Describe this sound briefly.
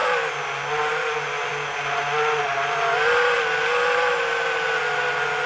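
Multirotor drone's electric motors and propellers whining steadily as it flies, the pitch wavering up and down with small rises as it manoeuvres.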